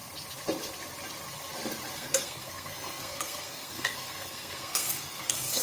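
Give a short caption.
Masala sizzling in a metal pot as boiled chana dal is added.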